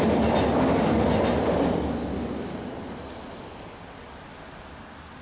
Norrmalm, Stockholm, Suecia - trains, cars and water
Creuament de camins, ponts i transports.
Crossing roads, ports and transport.
Cruce de caminos, puentes y transportes.